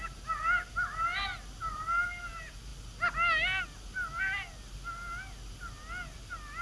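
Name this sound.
coyote call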